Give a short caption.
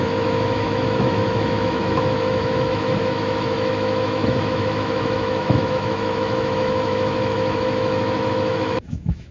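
A Jeep Renegade's engine is started.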